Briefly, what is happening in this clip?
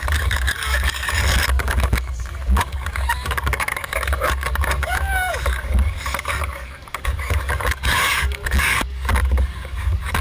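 Wind buffeting the microphone of a camera on a fishing boat, a heavy gusting rumble with frequent knocks. Voices of the people aboard come through underneath.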